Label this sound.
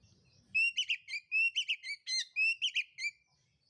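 magpie-robin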